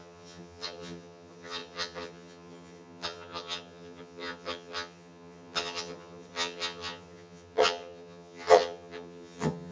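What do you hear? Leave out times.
Lug nuts being threaded onto a wheel by hand, with scattered small metallic clicks.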